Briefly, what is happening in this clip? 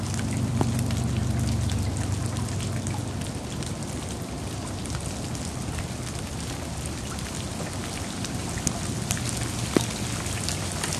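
Steady patter of wet snow and meltwater falling on leaves, cars and wet pavement, with scattered sharper drips.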